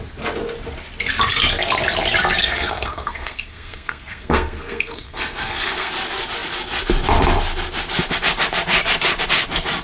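A sponge scrubbing a plastic colander in soapy sink water, in several rubbing passes with two sharp knocks of the colander. Near the end the scrubbing becomes quick, even strokes.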